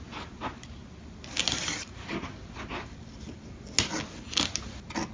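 Utility knife slitting clear packing tape along a cardboard box seam: faint, scratchy cutting and tearing strokes, in a short run about a second in and another about four seconds in.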